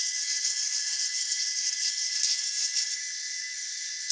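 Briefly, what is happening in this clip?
Hobart Handler 190 MIG welder welding the smoker's steel frame.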